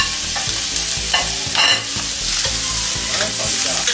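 Squid tentacle pieces sizzling in hot oil in a wok as a spatula stir-fries them. The spatula scrapes and knocks against the wok several times, loudest a little under two seconds in.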